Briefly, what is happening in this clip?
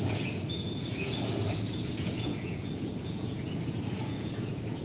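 Outdoor ambience.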